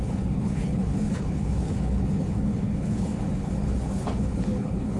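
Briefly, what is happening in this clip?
JR Hokkaido KiHa 40-series diesel railcar heard from on board: a steady diesel engine rumble.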